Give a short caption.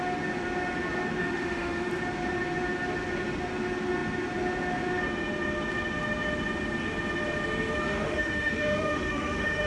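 Electric freight locomotive and its covered wagons passing slowly.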